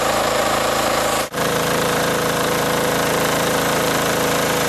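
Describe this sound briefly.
Small single-cylinder air-cooled diesel engine on a log splitter running with a steady clatter, freshly cold-started.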